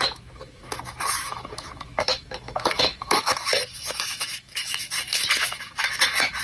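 Small cardboard ink box being handled: faint rustling and scraping with a run of light knocks, the sharpest about two and a half seconds in.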